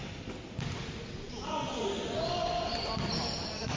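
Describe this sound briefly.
A basketball bouncing on a hardwood court during play, with repeated knocks and players' voices, echoing in a large hall.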